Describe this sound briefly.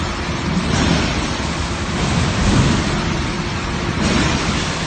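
Running hexagonal wire mesh (gabion) machinery in a factory hall.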